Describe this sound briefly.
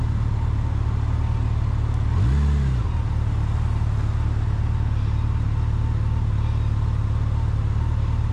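Steady low drone of a vehicle on the move.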